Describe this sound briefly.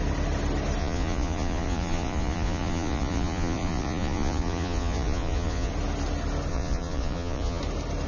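Tractor-driven multi-crop thresher running while threshing paddy: the tractor's diesel engine and the thresher's drum and blower make a steady, even drone.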